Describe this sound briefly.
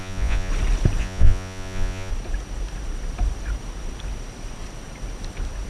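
After a brief dead silence, wind rumbles on the action-camera microphone while water laps against a kayak hull.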